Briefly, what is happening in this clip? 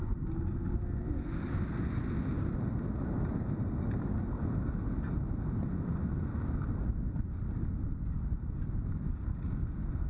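Steady rushing wind noise on the microphone of a camera carried at skating speed round an ice rink, a heavy low rumble with no let-up.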